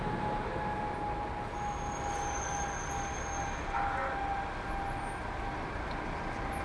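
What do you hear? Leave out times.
Diesel bus engines running in street traffic as buses move past close by, with a faint steady whine over the engine noise.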